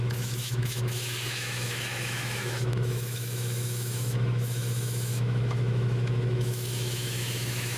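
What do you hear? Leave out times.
Jet wood lathe running with a steady motor hum while a gouge cuts the spinning wooden blank: a rough, hissing scrape of shavings coming off that breaks off briefly many times and resumes.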